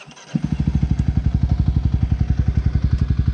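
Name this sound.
motorcycle engine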